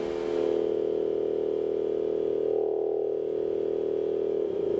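Auxetophone compressed-air amplifier sounding a loud, steady mid-pitched tone through its horn, with its valve driven by an electrodynamic shaker. Near the end the tone turns into a rapid pulsing warble of about ten beats a second.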